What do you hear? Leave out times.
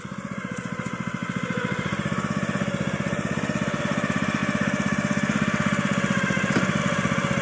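A few sharp knocks.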